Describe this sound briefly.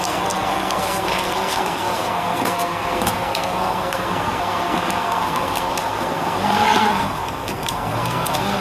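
Dry palm leaflets rustling and crackling as they are bent and woven by hand.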